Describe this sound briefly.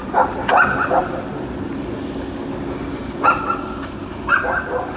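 A dog barking and yipping in short groups.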